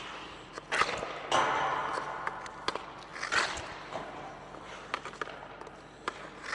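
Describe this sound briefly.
Hockey pucks being shot with a Warrior Novium stick on an ice rink: a series of sharp cracks from stick on puck and puck hitting the boards, each echoing through the arena.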